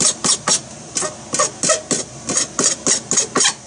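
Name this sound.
kitchen knife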